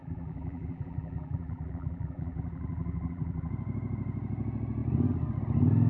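Motorcycle engine running at low revs while riding, a steady rumbling note. It grows louder a little after five seconds as the throttle opens.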